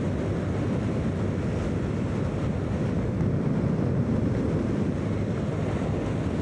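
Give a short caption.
Steady rumble of wind and road noise from a vehicle moving along a road, with wind buffeting the microphone.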